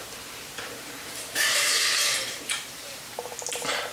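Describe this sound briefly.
Crushed ice being chewed.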